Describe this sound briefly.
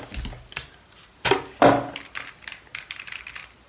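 Plastic 4x4 speedcube, an Angstrom Aosu GTS2 M, being turned fast in the hands.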